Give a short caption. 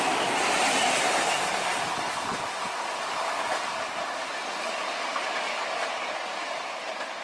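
Electric multiple unit (EMU) local train passing close by, its wheels clattering over the rail joints.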